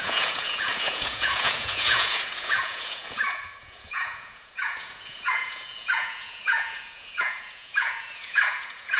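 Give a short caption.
A monkey in the rainforest canopy calling back.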